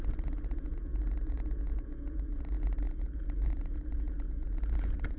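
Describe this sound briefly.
Riding a 1000-watt e-bike along a tarmac path: heavy wind buffeting on the camera's microphone and rumble from the tyres on the road. A steady hum runs underneath, with frequent small rattles and knocks as the bike goes over bumps.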